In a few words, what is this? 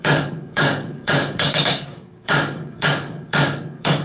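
hammer on anvil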